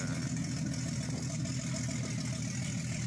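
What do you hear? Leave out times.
Jeep Cherokee 4.0 inline-six with a ported, milled head running at idle through an open Banks Revolver header, on its first run after the head work.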